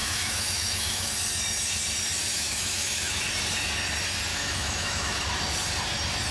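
Loaded covered hopper cars of a CSX phosphate freight rolling past: a steady low rumble of wheels on the rails under an even high hiss, with faint thin high squealing tones from the wheels.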